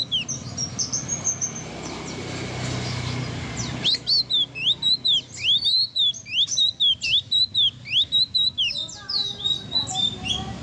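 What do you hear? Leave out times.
Caged selendang biru songbird singing loudly.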